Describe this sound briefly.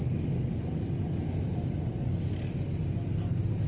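Motor vehicle engines running with a steady, rough rumble.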